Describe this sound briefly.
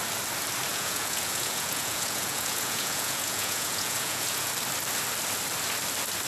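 Steady rain falling on stone paving and plants, a continuous hiss dotted with the ticks of single drops.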